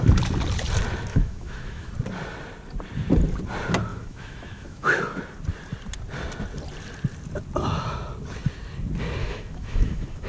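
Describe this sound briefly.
Irregular knocks, clicks and handling noise aboard a small fishing boat.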